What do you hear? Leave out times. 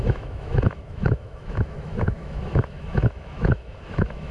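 Wind buffeting a rider-worn GoPro's microphone as a horse gallops on a dirt track.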